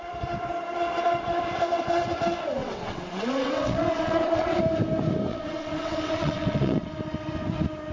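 Twin brushless outrunner motors of a large RC speedboat whining at speed. About three seconds in the pitch dips sharply as the throttle is eased, then climbs straight back to a steady high whine.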